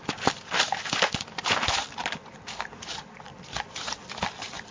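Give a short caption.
Dog eating crunchy food off a paper plate, with quick irregular crunching and chewing bites.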